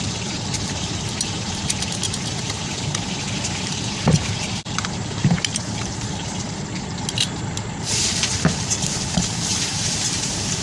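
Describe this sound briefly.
Small metallic clinks and knocks as a stand fan motor's aluminium end cover and a screw are handled and turned over.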